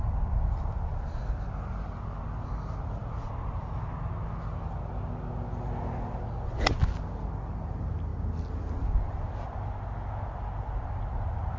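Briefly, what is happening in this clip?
A golf club striking a ball off the turf.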